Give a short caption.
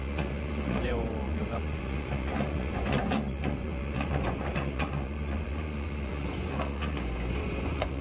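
Kobelco SK200 hydraulic excavator's diesel engine running steadily under working load as the machine digs. The engine is running cool, which the operator says keeps it working fast.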